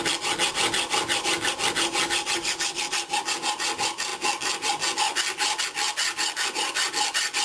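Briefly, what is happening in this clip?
Hand file rasping back and forth over the rusty, pitted steel of an old Gilpin Chip Chop axe head clamped in a bench vise, dressing down rust, pit marks and rolled-over burred edges.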